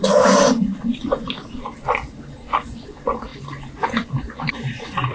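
Close-miked mouth sounds of eating black bean noodles: a loud slurp about half a second in, then wet chewing with many small lip and tongue clicks.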